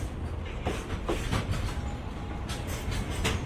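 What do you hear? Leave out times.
JR Freight container train's Koki flat wagons rolling past, a steady low rumble of wheels with sharp clacks as the wheels cross rail joints.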